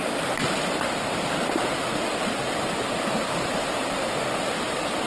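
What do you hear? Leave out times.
Shallow, rocky creek running steadily around the animals' legs, with a few short sharp knocks.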